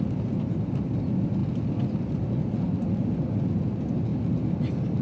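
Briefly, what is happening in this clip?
Steady low roar of cabin noise inside an Airbus A340-300 climbing after takeoff, from its four CFM56 engines and the air rushing past the fuselage.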